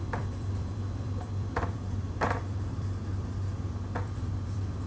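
Marker pen writing on a whiteboard: four short scratchy strokes, over a steady low hum.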